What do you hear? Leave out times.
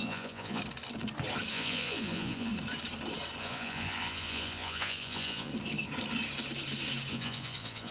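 Plastic action-figure parts and cardboard packaging being handled.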